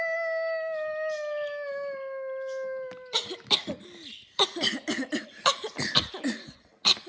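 A long wolf-like howl, one held call that slides slowly down in pitch and breaks off about three seconds in. It is followed by a rapid string of short, sharp coughing sounds.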